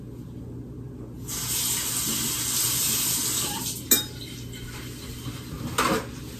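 Kitchen tap running for about two and a half seconds, then shut off with a sharp click; a short squeak or scrape follows about two seconds later.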